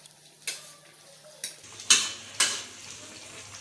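Metal ladle stirring a boiling vegetable stew in a metal wok: about four sharp clinks and scrapes of the ladle against the pan, the loudest about two seconds in, over the faint bubbling of the boiling liquid.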